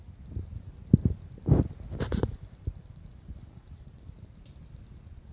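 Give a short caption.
Scattered soft knocks and clicks of Lego pieces being handled on a rug, over low rumbling handling noise.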